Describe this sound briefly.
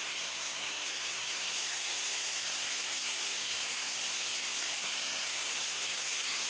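Heavy typhoon downpour: a steady, loud rush of rain on leaves and ground, with water streaming off a roof edge.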